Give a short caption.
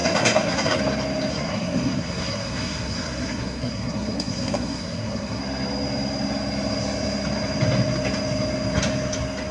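Hyundai R80-7 mini excavator's diesel engine running steadily while it digs.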